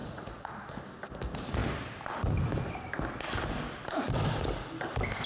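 Table tennis ball clicking and bouncing in a sports hall, among short high squeaks and a heavy thud about two seconds in.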